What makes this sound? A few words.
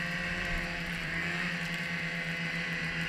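snowmobile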